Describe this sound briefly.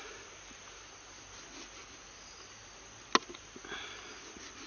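Large knife cutting limes over a stone mortar: scattered sharp taps and short scraping noises as the blade goes through and the pieces drop into the chilli paste.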